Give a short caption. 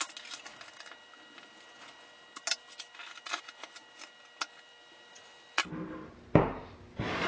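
Scattered clicks, taps and knocks of metal and wood as a cast-iron Stanley Bailey No. 4 hand plane is reassembled: the wooden handle and knob set on and their brass screws driven with a screwdriver.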